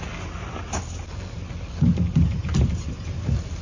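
BMX bike ridden over gravel and hitting a bank: a few heavy low thuds with sharp clicks about two to three and a half seconds in, over a steady low rumble.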